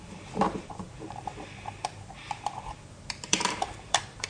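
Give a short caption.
Small screwdriver unscrewing the battery cover of a plastic RC drone controller: scattered light clicks and faint scrapes of metal and plastic.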